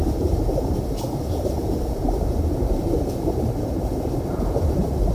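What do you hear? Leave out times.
A low, steady rumbling noise.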